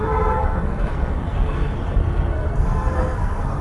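Distant vehicle horns sounding about three times, each a short held tone, over a steady low rumble of street traffic.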